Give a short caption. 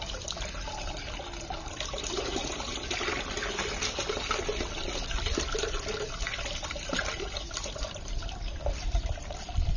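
Water running steadily from two small teapot-shaped spouts and splashing into the water of a small aquarium, fed by a garden hose.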